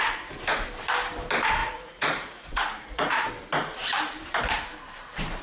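A table tennis rally: the ping-pong ball clicks sharply and evenly off the paddles and the table, about twice a second.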